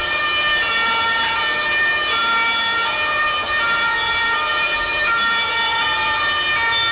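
German two-tone emergency siren (Martinshorn), alternating between two pitches, from a fire engine in traffic.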